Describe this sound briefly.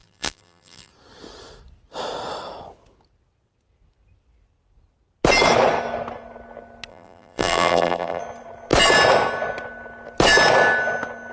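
Kahr CW9 9mm pistol: a few handling clicks as the magazine goes in.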